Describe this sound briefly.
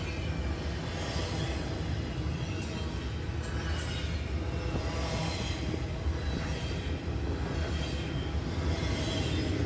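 Train passing close by.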